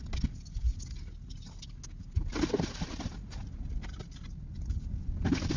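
Crinkly rustling of plastic Christmas decorations being rummaged through in a cardboard box, in three bursts (just after the start, about two and a half seconds in, and near the end) with light clicks and taps between.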